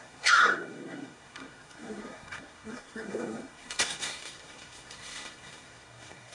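Three-week-old Rottweiler puppies: one sharp high bark about half a second in, the loudest sound, followed by several short low growling calls. Then crisp crackling from a puppy nosing at the nylon play tunnel.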